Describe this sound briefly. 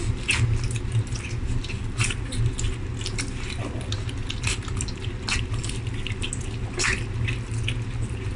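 German Shepherd puppies, a little over three weeks old, lapping goat milk from a shallow tray: many small, irregular wet clicks and slurps, with a low steady hum underneath.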